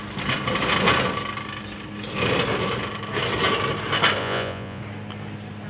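Aluminium-framed screen door rattling and scraping as it is handled, in irregular bursts with a few sharp clicks up to about four and a half seconds in, then quieter.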